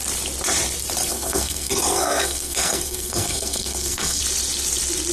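Peeled garlic cloves frying in sesame oil in a metal kadai, sizzling steadily. A metal spatula stirring them scrapes and knocks against the pan several times.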